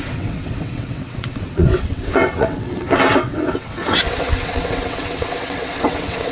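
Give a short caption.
Wheat flatbread frying in hot oil in a wok over a wood fire.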